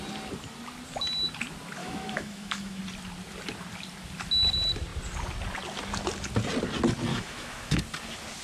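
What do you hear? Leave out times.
The kayak's bow-mounted Minn Kota electric trolling motor running with a steady low hum, with two short high beeps.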